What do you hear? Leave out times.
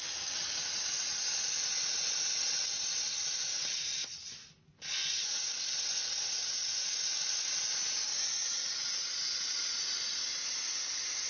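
Hypertherm Powermax 45 XP plasma torch cutting through half-inch steel plate and weld, a loud steady hiss of the arc and air.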